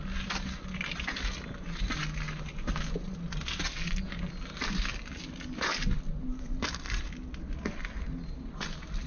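Footsteps crunching on a path covered with dry fallen leaves, at a steady walking pace of about one step a second, with one heavier step about six seconds in.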